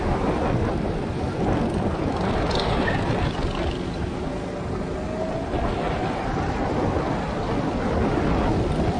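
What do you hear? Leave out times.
Go-kart engine running.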